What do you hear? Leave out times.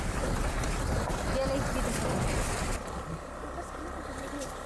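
Low rumble of wind on the microphone mixed with a vehicle moving along the road.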